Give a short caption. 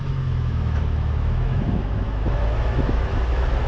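Mitsubishi L300 Delica 4WD van driving slowly along a rough gravel track, its engine and tyres making a steady low rumble.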